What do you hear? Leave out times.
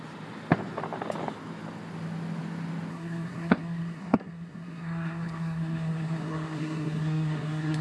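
Fireworks display.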